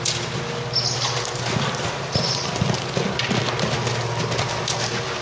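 Hoofbeats of a Canadian Warmblood horse cantering on dirt arena footing, with a run of heavier thuds about one and a half to three and a half seconds in as it meets and jumps a fence. A steady low hum runs underneath.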